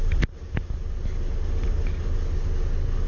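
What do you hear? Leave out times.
Scania DC9 8.9-litre five-cylinder diesel of a Scania K230UB bus idling steadily, heard from inside the passenger cabin.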